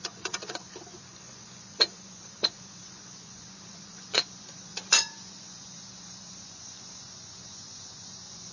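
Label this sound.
insects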